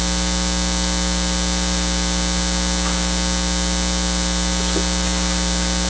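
Steady electrical mains hum, a low buzz made of several steady tones, with nothing else heard over it.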